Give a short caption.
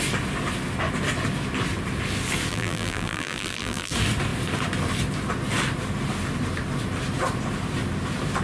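Pembroke Welsh corgi scrabbling across a hard floor: claws clicking and the body scraping in short bursts, about three main bouts with scattered single clicks between. The dragging comes from hind legs weakened by degenerative myelopathy.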